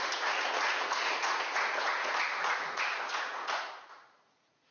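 Audience applauding in a hall, dense clapping that fades away about four seconds in.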